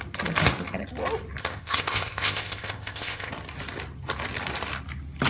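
Plastic bag crinkling and rustling as it is opened and handled, in irregular crackles.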